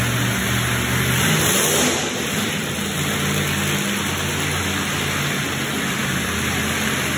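Monster truck engines running and revving, their pitch rising and falling, with a brief loud burst about one and a half seconds in.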